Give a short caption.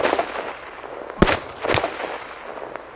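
Star Party 25-shot, 30 mm consumer fireworks cake firing.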